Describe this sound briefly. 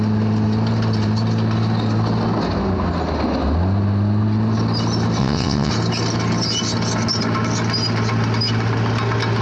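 Komatsu D31P bulldozer's diesel engine working hard under load.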